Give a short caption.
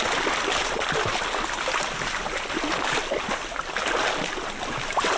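A group of emperor penguins moving in and out of a water hole in sea ice: continual splashing and trickling water with many short, sharp splashes throughout.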